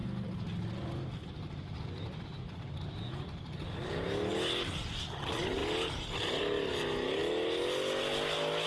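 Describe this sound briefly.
Formula Offroad race buggy's engine revving hard under load on a steep dirt hill climb, its pitch repeatedly rising and falling with the throttle.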